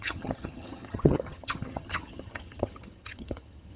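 Close-miked chewing and wet mouth sounds of a person eating soft raw salmon rolls, a scatter of short smacks and clicks. One louder low knock comes a little over a second in.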